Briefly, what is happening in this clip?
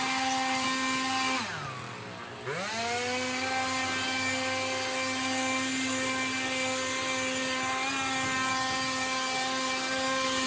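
Handheld leaf blower running at full speed with a steady whine.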